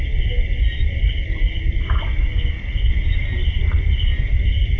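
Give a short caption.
Crickets chirping steadily in a continuous high chorus, over a low rumble.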